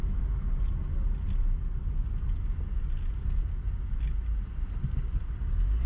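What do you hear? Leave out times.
A 2001 Honda Civic VTi's four-cylinder VTEC engine and road noise heard from inside the cabin while driving, a steady rumble.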